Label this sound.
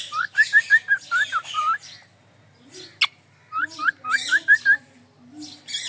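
cockatiel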